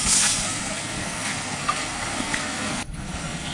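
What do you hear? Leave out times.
Heavy diesel engines of trucks and a hydraulic excavator running steadily in a low rumble.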